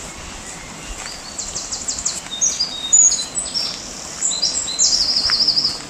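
A songbird singing a fast, high-pitched run of varied notes and quick down-sweeps that ends in a trill, over a faint steady background hiss.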